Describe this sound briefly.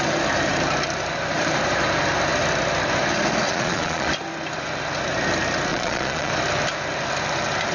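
Stump grinder's gasoline engine running steadily under load as its cutter wheel grinds into a tree stump, a dense mechanical din.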